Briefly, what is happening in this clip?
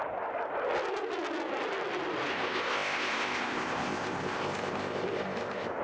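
Mitsubishi F-2 fighter's single F110 turbofan engine during a display flight.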